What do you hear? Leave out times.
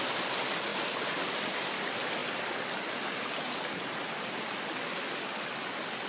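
Creek water rushing and splashing over rock ledges in a small cascade.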